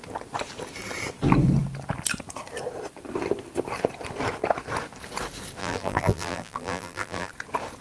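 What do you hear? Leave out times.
Close-miked chewing and biting of watermelon chunks and konjac jelly, with many short mouth clicks.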